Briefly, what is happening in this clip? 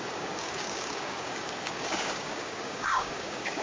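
Steady rush of fast river water over rapids.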